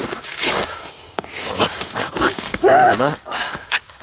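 Spade digging into crumbly soil and grass sod, several short crunching and scraping strokes with a sharp click about one and a half seconds in. A brief voice comes in about three seconds in.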